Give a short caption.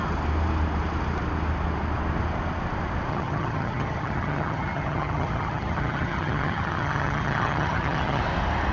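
Embraer ERJ-175 twin-engine jet on landing approach passing low overhead.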